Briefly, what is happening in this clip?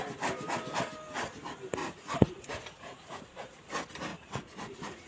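Handling of a stainless-steel bee smoker as it is loaded and readied: scattered clicks, light knocks and rubbing scrapes of metal and fuel.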